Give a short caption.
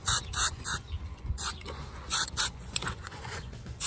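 Aerosol can of black zinc cold-galvanising paint spraying in many short hissing bursts.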